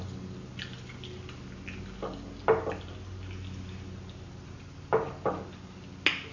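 Close-up eating sounds: about half a dozen short wet smacks and clicks of lips and mouth while chewing chicken wings, the loudest nearly two and a half seconds in. A steady low hum runs underneath.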